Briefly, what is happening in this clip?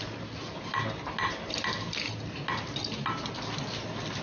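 Wooden spatula stirring and scraping dried prawns in a nonstick wok over a low sizzle.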